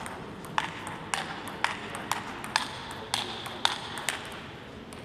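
Table tennis rally: the ball clicks sharply off bats and table about twice a second, nine hits in all, and the rally stops about four seconds in.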